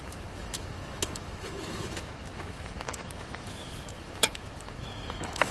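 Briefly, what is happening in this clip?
About seven scattered sharp metal clinks and taps: steel tongs knocking against a can cooker pot and an aluminium foil pan as cooked meat is lifted out and the pot is shifted on the fire grate.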